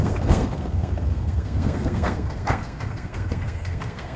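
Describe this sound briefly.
Ride noise from a spinning wild-mouse coaster car running along its steel track: a steady rumble and rattle with wind on the microphone.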